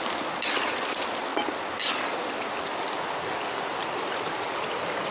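River running steadily, with three light clicks in the first two seconds.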